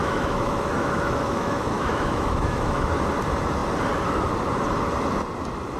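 Shallow mountain river rushing over boulders and stones: a steady, even whitewater rush. A little over five seconds in it drops suddenly to a somewhat quieter level.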